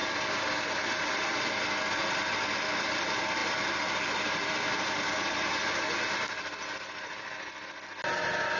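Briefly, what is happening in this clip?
Small metal lathe running steadily, with a motor hum and whine, while a twist drill held in the tailstock chuck drills into a piece of metal bar stock.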